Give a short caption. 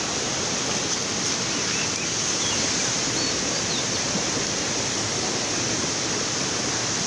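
Steady high-pitched hiss of forest insects with scattered bird chirps, and a few faint knocks.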